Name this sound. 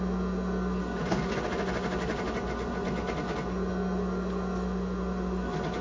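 sewing machine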